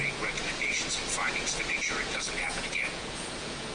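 Thin, tinny speech from a news broadcast played through a screen's small speakers, too indistinct for words to be made out. A single dull thump right at the start.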